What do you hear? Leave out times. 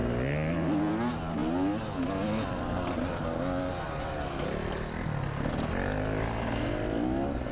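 Enduro dirt bike engine heard from on board the bike, revving up and easing off over and over, its pitch climbing and falling with the throttle.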